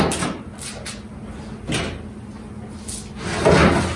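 Ford F-150 pickup tailgate being unlatched and lowered: a sharp clunk as it releases, a smaller knock about two seconds in, and the loudest metal clunk near the end as the tailgate comes down.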